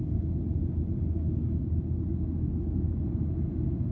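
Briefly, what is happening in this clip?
Steady low cabin roar of a Boeing 737-800 in flight: the CFM56 turbofan engines and airflow heard from inside the passenger cabin, even and unchanging.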